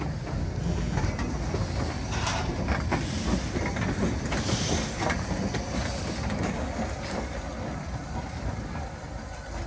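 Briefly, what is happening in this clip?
Somerset & Dorset Joint Railway 7F 2-8-0 steam locomotive No. 53808 and a brake van rolling slowly past with a steady rumble of wheels on rail.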